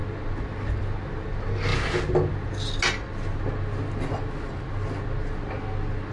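Kitchen handling sounds from a wok and utensils over a steady low hum: a brief rustle about two seconds in, then a single sharp clink about three seconds in.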